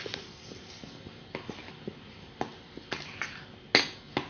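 A metal spoon stirring and folding thick pancake batter in a ceramic bowl, with a few separate clicks of the spoon against the bowl, the sharpest about four seconds in.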